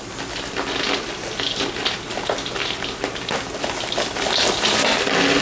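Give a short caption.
Flour pouring in a heavy stream from a large paper bag, the bag crinkling and rustling as it is held up and tipped.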